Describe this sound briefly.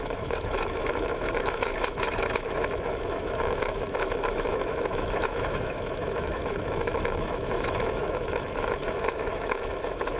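Diamondback hardtail 29er mountain bike running fast down a dirt trail: a steady rush of wind and tyre noise with frequent small clicks and rattles as the bike rolls over rough ground.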